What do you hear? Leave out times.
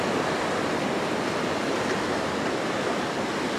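Floodwater of the swollen Ping River rushing at the weir.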